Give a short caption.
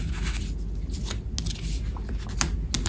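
Paper and packaging rustling, with light clicks and taps, as gift items are handled on a wooden table.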